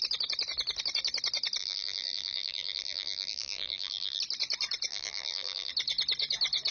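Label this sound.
songbird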